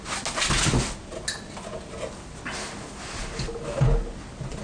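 Foam packing blocks being lifted and set down on a desk: scattered rubbing and light knocks, with the loudest thump a little over three and a half seconds in.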